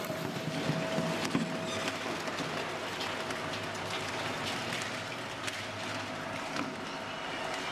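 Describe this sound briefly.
Twin-shaft scrap shredder tearing up a refrigerator: continuous grinding and crunching of sheet metal and foam insulation between the cutter discs.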